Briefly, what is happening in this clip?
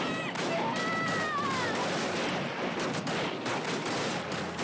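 Heavy small-arms gunfire, rifle and machine-gun shots overlapping without a break.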